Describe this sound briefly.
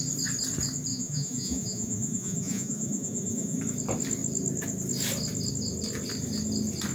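Night insects calling.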